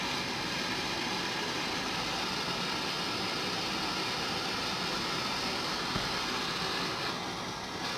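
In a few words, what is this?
blow torch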